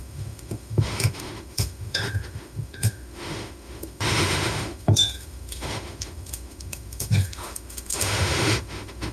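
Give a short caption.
Wine bottle being opened with a waiter's-friend corkscrew. Irregular scrapes, rustles and sharp clicks are heard as the foil capsule is worked off the neck and the corkscrew's metal worm is twisted into the cork.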